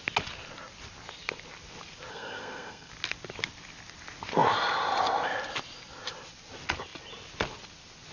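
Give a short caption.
Steel blade of a Cold Steel Special Forces shovel chopping into soil and a large root, a dozen or so sharp strikes at irregular intervals.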